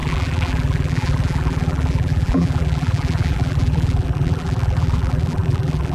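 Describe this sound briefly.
Steady low hum of an engine running.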